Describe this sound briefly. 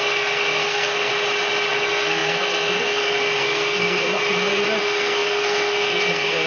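Epple FM50 milling machine running steadily, a constant whine over a hum from its motor and spindle, with scattered light ticks and scrapes.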